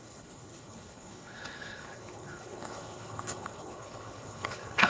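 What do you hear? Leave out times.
Fingertips pressing and tapping small balls of polymer clay on a desk: scattered soft taps.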